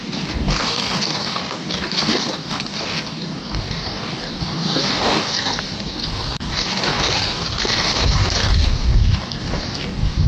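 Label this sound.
waves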